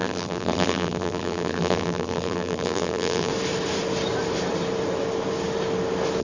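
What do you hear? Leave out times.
Heavy machinery running with a steady low hum.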